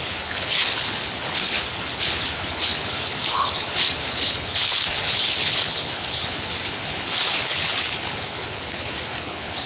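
Outdoor ambience: a bird repeating short, high, rising chirps about twice a second, with a few louder rustles of dry leaves, about a half, four and a half and seven seconds in.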